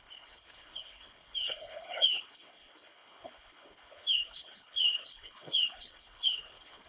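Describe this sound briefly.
A songbird singing.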